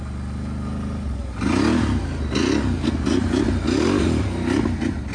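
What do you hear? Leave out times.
2019 Can-Am Renegade XXC 1000 ATV's Rotax V-twin engine revving up and easing off several times as the quad accelerates on a test ride. It is running smoothly with no stalling.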